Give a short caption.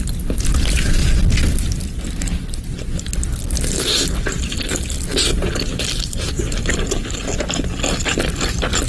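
Close-miked eating sounds from a meal of beef ribs, stir-fried water spinach and raw petai: biting and chewing, with a steady run of small crunchy and wet clicks.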